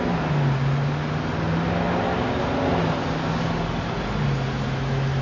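An engine running in the background, its low hum stepping up and down in pitch every second or so.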